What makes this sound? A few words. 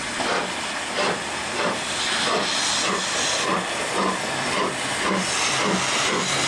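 steam locomotive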